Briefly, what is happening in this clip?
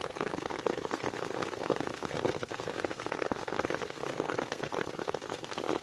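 Rain and hail falling on an open umbrella overhead: a dense, steady rattle of small hits that does not let up.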